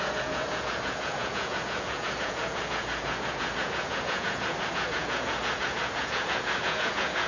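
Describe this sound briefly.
Model steam locomotive and its passenger cars running along the track: a steady hiss with a rapid even pulse.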